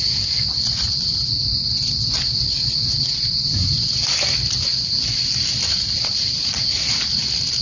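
Steady high-pitched drone of forest insects, with faint scattered clicks and rustles as a knife cuts mushrooms out of the soil and leaf litter; one sharp click about six and a half seconds in.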